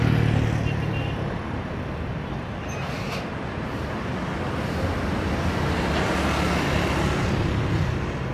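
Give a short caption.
Steady engine roar that swells and fades in waves.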